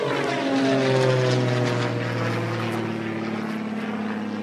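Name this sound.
engine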